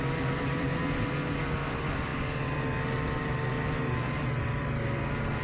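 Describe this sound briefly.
Snowmobile engine running steadily under way, heard from on board the moving sled.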